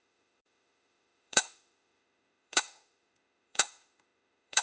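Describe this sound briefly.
A low-powered .177 spring-piston airgun firing five-shot groups at a paper target.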